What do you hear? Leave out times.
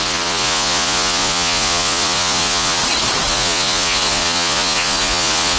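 Steady outdoor hiss of natural ambience, even throughout, with scattered light ticks and taps.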